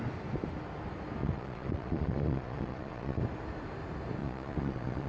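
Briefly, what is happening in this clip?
Steady low rumbling background noise, like wind on the microphone, with a few irregular low thumps.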